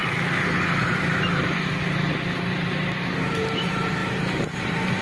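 Steady engine hum of a moving road vehicle, with road and wind noise.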